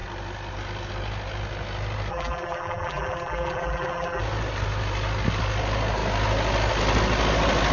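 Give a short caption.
Belarus 820 tractor's four-cylinder diesel engine running steadily under load while pulling a plough.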